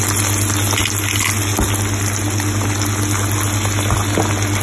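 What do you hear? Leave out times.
Tuna, onion and tomato sizzling in oil in a non-stick frying pan as eggs are added to fry in it: a steady sizzle broken by sharp crackles and pops now and then.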